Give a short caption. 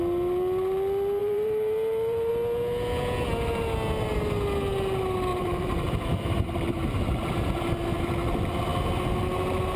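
2007 Yamaha R6 inline-four engine running hard on track.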